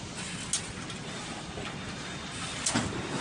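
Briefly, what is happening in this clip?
Steel filing-cabinet drawer sliding on its telescopic metal slides as it is fitted and pushed in and out, with a series of sharp metal clicks and knocks.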